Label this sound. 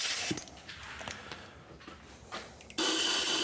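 hiss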